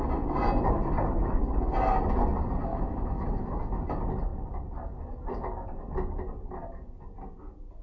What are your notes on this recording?
a piece of rusty barbed wire, probably from the soviet times. contact microphones